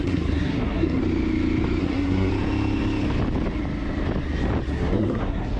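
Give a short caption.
Aprilia adventure motorcycle's engine running under way on a dirt trail, its pitch rising and falling as the throttle opens and closes, with wind noise over the microphone.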